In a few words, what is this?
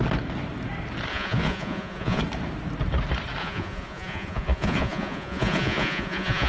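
fireworks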